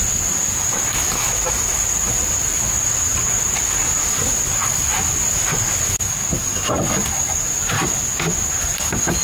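Steady high-pitched buzz of crickets, with a run of short knocks of wooden beams being shifted by hand in the second half.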